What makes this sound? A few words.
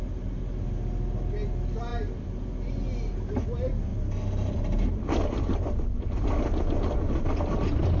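car engine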